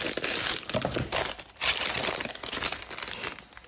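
Clear plastic packaging sleeve crinkling and rustling irregularly as a sketchbook is handled inside it, with a brief pause a little under two seconds in.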